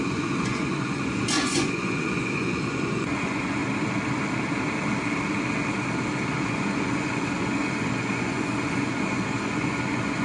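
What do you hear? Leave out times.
Metal spatula knocking and scraping against a wok and a steel pot.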